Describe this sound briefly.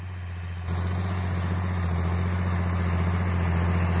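John Deere 8200 tractor's six-cylinder diesel engine running steadily under load while pulling a Horsch disc cultivator through the soil, with a dense rushing noise from the discs working the ground.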